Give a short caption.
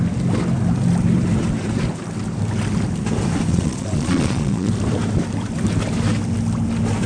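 Steady low drone of two high-speed passenger boats' engines running flat out as they race in, mixed with wind buffeting the microphone.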